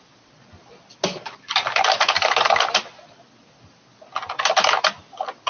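Computer keyboard typing in quick runs of keystrokes: one long run of about a second and a half, then two shorter runs near the end.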